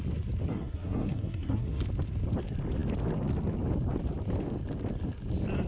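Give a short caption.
Wind buffeting the microphone of a camera on a moving mountain bike, mixed with tyre rumble and frequent rattles and knocks from the bike over a bumpy dirt trail.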